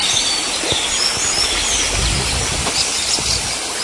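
Steady rush of a muddy river in flood, running fast after heavy rain. Small birds chirp briefly and repeatedly over it.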